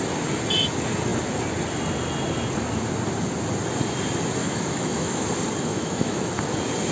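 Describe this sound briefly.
Steady rushing of a swollen river in flood, fast brown water churning and swirling.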